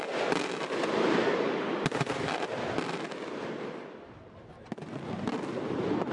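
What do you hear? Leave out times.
Aerial fireworks bursting: sharp bangs over a dense, continuous crackle from the bursting shells.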